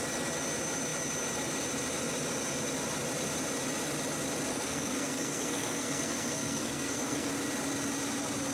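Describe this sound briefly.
4YL-5 combine harvester's 160-horsepower Yuchai diesel engine and threshing and unloading gear running steadily at working speed while it unloads sorghum grain. The result is a loud, unbroken mechanical drone with a steady high whine over it.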